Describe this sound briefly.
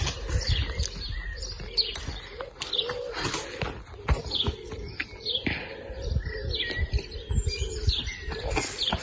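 Small birds chirping and calling over and over, with scattered sharp clicks and a low rumble of wind on the microphone.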